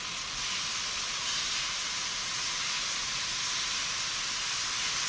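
Steady, even hiss of rough sea surf along the beach, with no single wave breaks standing out.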